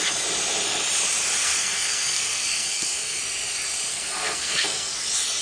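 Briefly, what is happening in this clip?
Gas torch flame hissing steadily against a cast-iron bearing cap as it melts the old babbitt lining out of a steam engine main bearing.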